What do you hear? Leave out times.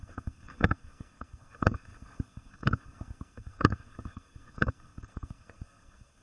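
Footsteps on a concrete sidewalk.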